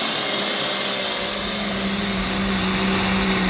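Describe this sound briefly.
Light limited super stock pulling tractor's turbocharged diesel engine run hard through a pull under load.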